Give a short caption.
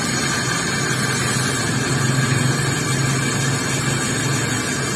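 Electric drill mounted in a stand running steadily under load, a spiral end mill cutting into a metal motorcycle clutch cover. There is an even motor hum with a few brief higher-pitched bursts.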